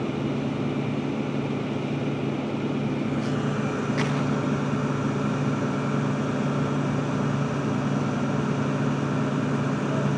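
Tow truck engine idling steadily, a low even drone, with two short clicks about three and a half seconds in.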